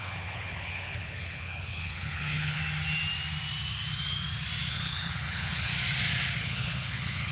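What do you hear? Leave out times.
Radial engine of a North American T-28B Trojan, a Wright R-1820 Cyclone nine-cylinder, running at low power as the aircraft lands and taxis. It makes a continuous low drone.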